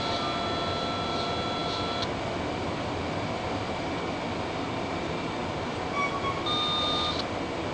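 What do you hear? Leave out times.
Amtrak Superliner bilevel passenger cars moving slowly alongside the platform: a steady rolling rumble of the train.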